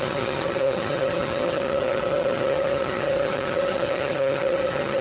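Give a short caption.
Airbus A321neo's Pratt & Whitney PW1100G geared turbofans at taxi idle: a steady whine over an even rushing noise.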